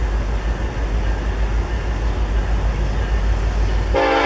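Steady low rumble of an approaching BNSF SD70ACE diesel locomotive hauling a ballast train. About four seconds in, the locomotive's air horn starts sounding, loud and sudden, a chord of several tones.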